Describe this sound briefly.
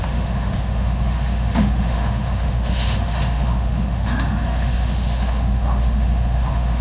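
A steady low rumble with scattered light clicks.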